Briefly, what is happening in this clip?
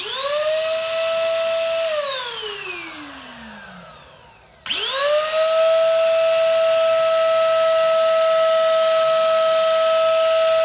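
Mollar MLR ESG 300 electric spray gun's motor running with a high steady whine over a rush of air as it sprays thinned wall paint.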